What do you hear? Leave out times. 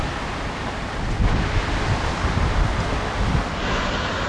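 Wind buffeting the microphone in uneven low gusts over a steady hiss of rain, in typhoon weather.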